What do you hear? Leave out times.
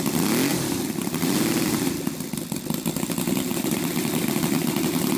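Saito FA-90R3 three-cylinder four-stroke radial model aircraft engine running on a test stand. It is throttled back and opened up again several times, the pitch falling and rising.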